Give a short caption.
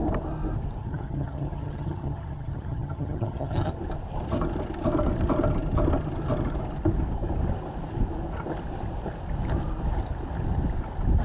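Water rushing and splashing along the hull of a First 30 sailing yacht moving under sail, with wind buffeting the microphone.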